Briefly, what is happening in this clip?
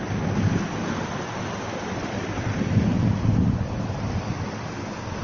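Small mountain stream running over rocks, a steady rush of water.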